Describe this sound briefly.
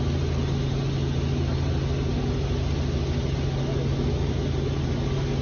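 Helicopter in flight heard from inside the cabin: a loud, steady engine and rotor drone with a strong low hum.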